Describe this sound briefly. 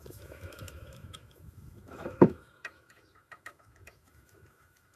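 Light clicks and taps from hands handling metal and plastic engine parts.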